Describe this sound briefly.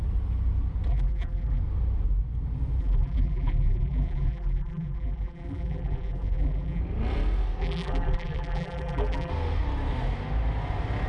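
Car engine idling with a deep, steady rumble, heard from inside the cabin.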